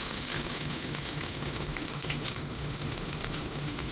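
Battered fish fillets deep-frying in hot oil: a steady sizzle with many small crackles and pops.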